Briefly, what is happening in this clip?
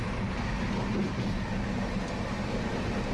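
Passenger train running at speed, heard from inside an AC coach near the door: a steady rumble and rattle of the wheels and carriage with a low hum.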